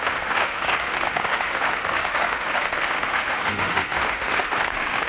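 Studio audience applauding, a dense steady clapping with a brief voice calling out about three and a half seconds in.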